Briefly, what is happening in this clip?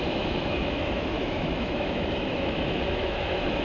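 Steady wind rushing over the microphone with road noise from a Dualtron Spider electric scooter riding at speed on an asphalt path. The rush is heaviest in the low end and continues without a break.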